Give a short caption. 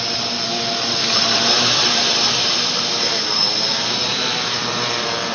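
GAUI 500X quadcopter's electric motors and propellers buzzing in flight, the pitch wavering up and down as the motor speeds change while it manoeuvres.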